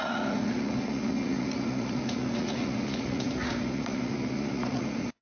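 Steady low electrical hum with background hiss and a few faint ticks, after a brief hiss at the start; the sound cuts off suddenly about four and a half seconds in.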